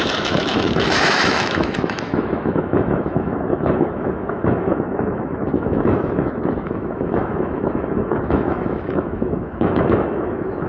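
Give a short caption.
Many fireworks and firecrackers going off together: a constant rattle of bangs and cracks.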